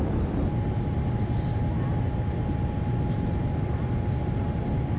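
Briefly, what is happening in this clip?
Airbus A350-900 cabin noise while climbing out after takeoff: a steady, loud roar of the Rolls-Royce Trent XWB engines and rushing air, heaviest in the low end.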